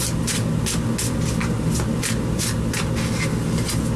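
A deck of tarot cards being shuffled by hand: short papery slaps and clicks as cards are pushed through the deck, about three a second.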